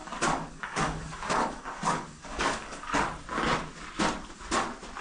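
Footsteps crunching on the gravelly rock floor of a narrow mine tunnel, a steady walking pace of about two steps a second.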